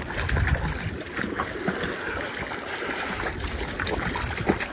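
Small waves lapping and trickling against a rocky lakeshore, with wind rumbling on the microphone. A hooked Lahontan cutthroat trout thrashes and splashes at the surface in short bursts.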